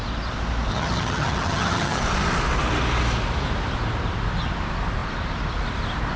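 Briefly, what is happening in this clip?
City street traffic: vehicles driving past over a steady low rumble.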